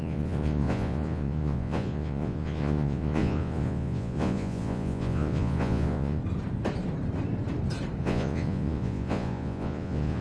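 Enclosed double-deck car-carrier wagons of a freight-style train rolling past slowly: a steady rumble of steel wheels on rail, with sharp clickety-clack strikes about once a second as the wheelsets cross rail joints.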